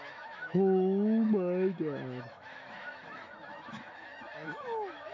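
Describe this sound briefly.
A huge flock of snow geese calling overhead: a dense, unbroken din of many overlapping high honks and yelps.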